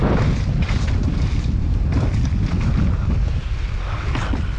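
Wind buffeting the microphone of an action camera on a mountain bike riding downhill, a dense low rumble with irregular knocks and rattles from the bike over rough ground.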